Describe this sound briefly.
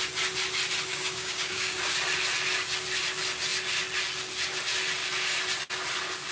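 Pet grooming dryer (high-velocity blower) running steadily, air rushing out of its hose over a dog's coat, with a constant motor whine underneath.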